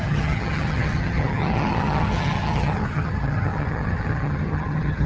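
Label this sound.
vehicle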